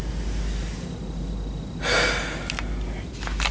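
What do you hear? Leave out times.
Handheld camera being jostled and rubbed against a shirt.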